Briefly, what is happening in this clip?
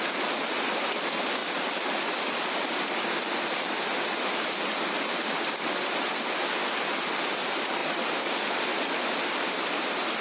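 Heavy rain pouring down, a dense, steady hiss.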